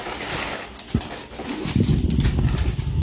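A cardboard shipping box being opened by hand, with its flaps pulled back and paper packing rustled and pulled out. There is one sharp knock about a second in, then a run of low thumps and rustling for the last two seconds.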